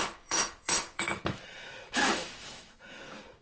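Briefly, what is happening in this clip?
Hand hammer striking red-hot steel on an anvil, working the split, flared (fish-mouthed) struck end of a steel stone chisel back into shape.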